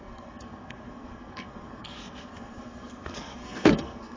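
Antique hand-crank Singer 28K sewing machine being handled: a few light clicks from its crank and mechanism, then one loud clunk just before four seconds in.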